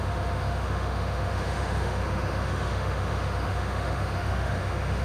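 Engine idling steadily, a low, even rumble with no revving.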